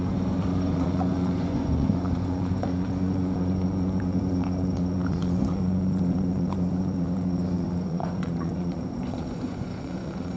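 Two cats chewing wet food from plastic dishes, heard as small scattered clicks. Under them a steady low engine hum runs throughout.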